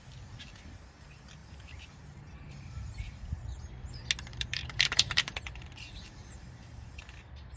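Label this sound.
spray can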